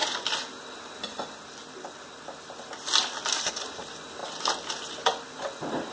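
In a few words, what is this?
food handling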